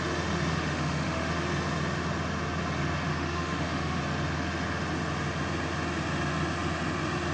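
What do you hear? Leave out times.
Rice combine harvester running steadily at work: an even engine drone with machinery noise that holds constant throughout.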